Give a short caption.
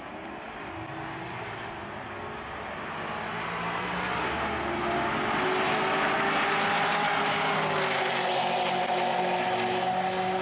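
Drag-racing street cars at the starting line: engines idling with a steady low hum.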